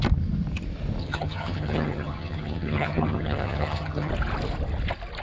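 Water splashing and lapping around a paddled kayak, with irregular short splashes from the paddle strokes over a steady low wind rumble on the microphone.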